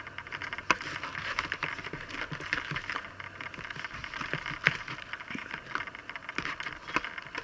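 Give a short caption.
Sticky glitter slime mixture being stirred and worked by hand in a plastic tub as activator is mixed in: a continuous wet crackling with many small sharp clicks and pops. The mixture is very sticky and not setting into slime.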